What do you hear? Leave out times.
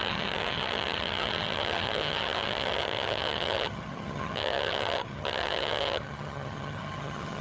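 Diesel engine of a Caterpillar skidder fitted out as a fire engine, running steadily.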